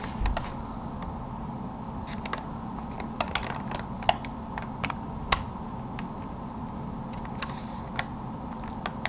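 Freezer paper being peeled slowly off a painted rock, giving a scatter of small, irregular crisp crackles as it lifts from the dried gel medium. A steady hum sits underneath.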